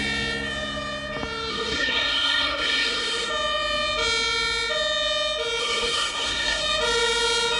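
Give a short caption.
German two-tone emergency vehicle sirens (Martinshorn) alternating between two pitches, growing louder as the vehicles approach.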